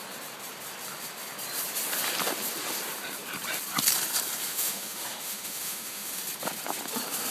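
Dogs running through snow and over gravel: scattered crunching paw footfalls, loudest about halfway through as one dog bounds close by.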